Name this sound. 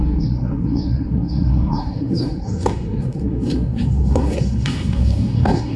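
tennis ball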